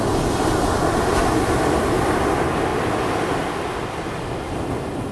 Qianzhouzi, Tamsui Dist., New Taipei City - On the beach
On the beach, Sound of the waves
Zoom H2n MS+XY
New Taipei City, Tamsui District, 4 January 2017